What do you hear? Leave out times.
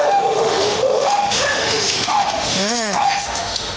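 Many kennelled shelter dogs barking and yelping at once, a continuous din.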